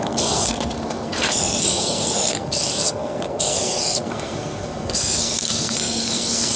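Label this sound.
spray paint can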